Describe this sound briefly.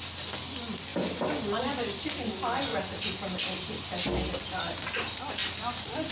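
Beaver tail and meat sizzling on an iron gridiron over an open wood fire.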